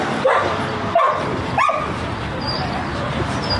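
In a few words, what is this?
dog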